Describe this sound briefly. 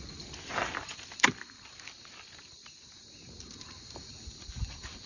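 A steady high buzzing of insects, with a few short knocks and handling noises as raw cuts of ram meat are handled.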